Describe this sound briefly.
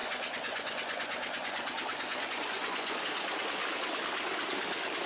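Single-cylinder Petter diesel engine running steadily under load with a fast, even chugging beat, driving a belt-driven tube-well pump.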